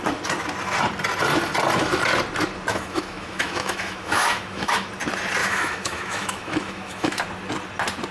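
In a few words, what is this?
spoon scraping ice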